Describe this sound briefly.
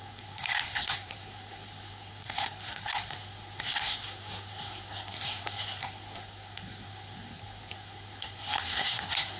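Hot glue gun trigger clicking in several short clusters, squeezed again and again while the gun is still heating and the glue is not yet flowing out.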